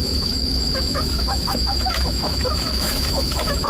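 Chickens clucking: a string of short clucks, several a second, with a few louder ones near the end.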